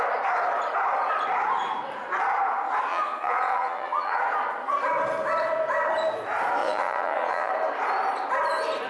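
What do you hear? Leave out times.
Dogs barking and yipping excitedly almost without pause, the calls overlapping and echoing in a large hard-walled hall.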